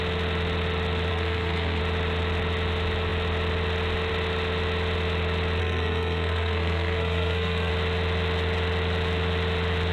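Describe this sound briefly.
Align T-Rex 550 RC helicopter's motor and rotor, heard close up from the camera mounted on it.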